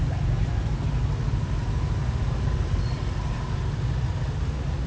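Steady low rumble of street traffic with general outdoor market noise.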